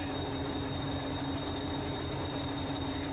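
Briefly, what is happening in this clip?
Diesel engine of a stationary Class 201 'Hastings' diesel-electric multiple unit idling.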